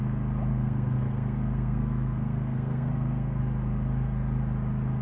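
A steady low mechanical hum that holds one pitch throughout, like a small engine or motor running.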